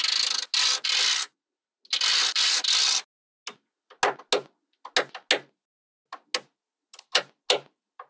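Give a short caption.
Small magnetic balls clicking as they snap together while strips are pressed onto a block, in sharp single clicks and quick clusters.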